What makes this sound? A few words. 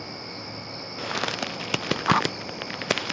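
insects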